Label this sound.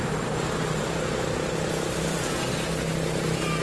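engine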